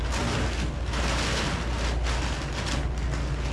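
Crinkly rustling in irregular surges as scraps of leftover garage-door insulation are handled and pulled out, over a steady low hum.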